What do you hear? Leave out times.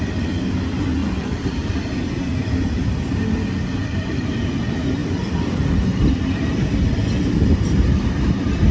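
Container freight train's wagons rolling past on the rails.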